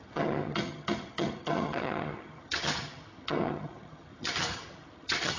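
Hand hammer striking nails into a thick wooden beam: about fifteen sharp blows at an uneven pace, each with a short ring. Driving one nail by hand takes five or six blows.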